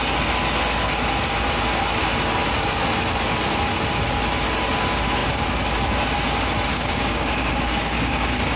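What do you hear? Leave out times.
Band sawmill machinery running steadily with an engine-like hum.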